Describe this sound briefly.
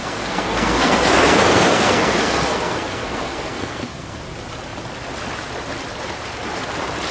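Ocean waves breaking on a beach.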